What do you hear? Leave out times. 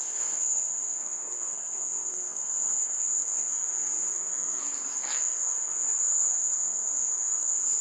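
Cricket trilling in one steady, high-pitched buzz without a break; the uploader identifies the loud buzzing insect as a mole cricket.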